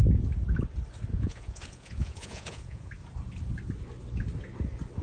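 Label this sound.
splashing water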